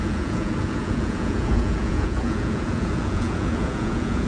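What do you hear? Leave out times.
Inside an automated airport people-mover car, the cable-hauled train runs along its guideway with a steady low rumble.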